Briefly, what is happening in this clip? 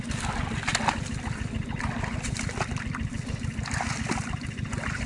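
Water splashing and trickling in short irregular strokes, over a steady low rumble.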